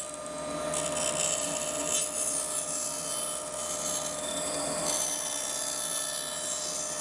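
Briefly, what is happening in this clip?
Laguna 1412 bandsaw running with a steady hum while its blade cuts a circle through a plywood board on a pivoting circle-cutting jig, the wood hissing and rubbing against the blade.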